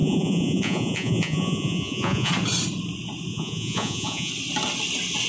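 Metal cookware knocks and clatters several times, then a masala of softened onion and spices sizzles and fries in an aluminium pot as it is stirred.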